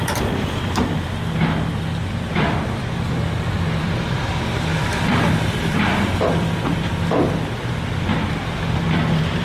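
Car ferry's machinery running with a steady low drone, as cars and a van drive past at close range over the linkspan, with a sharp knock every second or two, the kind vehicle wheels make going over the ramp plates.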